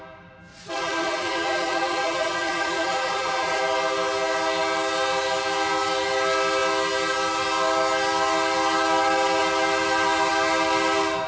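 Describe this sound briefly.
Diesel freight locomotive's multi-note air horn blowing the standard grade-crossing signal: two long blasts, one short.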